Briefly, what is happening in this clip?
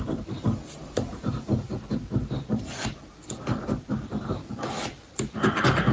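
A coin scraping the scratch-off coating from a paper scratch card, in several runs of scratching with short pauses between them.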